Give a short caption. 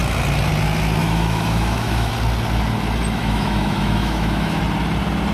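Diesel tractor engines running hard under load as a Mahindra Arjun 555 DI on a tow chain helps a John Deere 5042D haul a fully loaded trolley uphill.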